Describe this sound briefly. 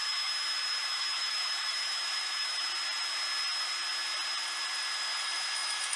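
Cordless drill running at a steady speed, its bit boring through the outer skin of a Nissan Navara NP300's windscreen pillar, with a steady whine.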